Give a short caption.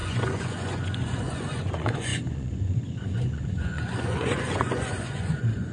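Electric motor and geared drivetrain of a WPL C54 RC crawler whining steadily as the truck drives over dirt and rocks.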